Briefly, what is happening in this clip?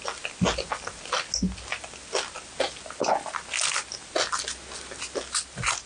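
Close-miked eating: soft chewing and mouth clicks.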